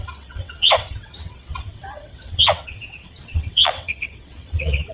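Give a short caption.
Female quail (batair) calling: seven sharp, quick downward-sweeping notes at irregular intervals. Fainter small high chirps sound between them, over a low rumble.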